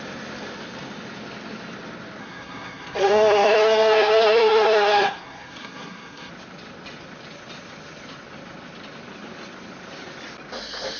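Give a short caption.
Narrow-gauge steam locomotive and its train running alongside, heard from inside a moving car.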